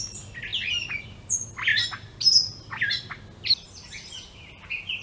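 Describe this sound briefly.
Several songbirds singing at once: a busy mix of chirps, whistled notes and quick sweeps.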